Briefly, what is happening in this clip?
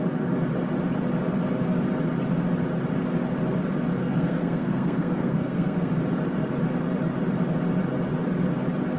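Heavy diesel engine of logging machinery running steadily.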